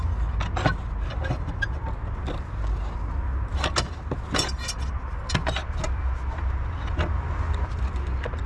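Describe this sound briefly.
Scattered metallic clicks and knocks of steel rebar and a steel pipe lever against a bending jig made of steel angle brackets on boards, over a steady low rumble.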